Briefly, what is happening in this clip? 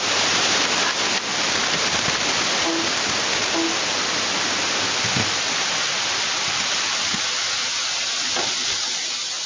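Loud, steady static hiss from the audio feed.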